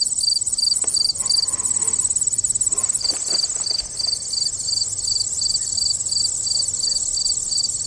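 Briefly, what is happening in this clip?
Singing insects.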